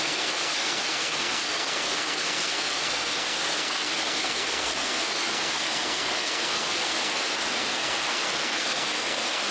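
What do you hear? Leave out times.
Hailstorm: hail and heavy rain pelting pavement and parked cars, a steady, dense hiss.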